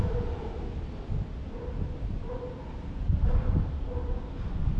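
Low wind rumble on the microphone with a few dull thumps, under a faint steady hum that fades in and out.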